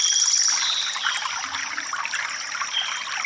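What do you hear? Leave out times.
Outdoor waterside ambience: a soft steady trickle of water with faint high chirps.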